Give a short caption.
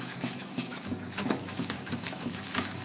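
Hand mixing gram flour and water into a batter in a stainless-steel bowl, with irregular wet squishing.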